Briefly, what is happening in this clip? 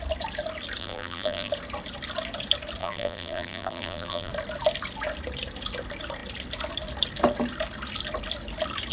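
Aquarium water trickling and splashing steadily, full of small crackles.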